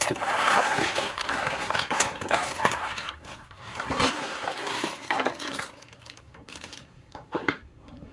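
A heap of metal costume jewelry (chains, bangles, earrings, brooches, beaded bracelets) clinking and clattering as it is shifted and spread out by hand on a table. The clatter is dense for the first half, then thins to scattered single clinks.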